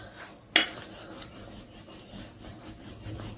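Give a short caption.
Wooden rolling pin rolling back and forth over a flour-dusted stack of thin dough rounds on a silicone mat: faint rubbing strokes.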